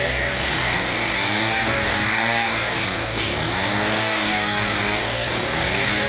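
Small engine of a flexible-shaft tiller running at high speed, its pitch sagging and recovering about every two seconds as the rotating tines dig into the soil and load it.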